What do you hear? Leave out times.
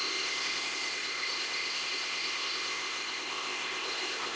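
Jet truck's turbine engine running steadily, a loud whine with several high steady tones over a dense rushing noise.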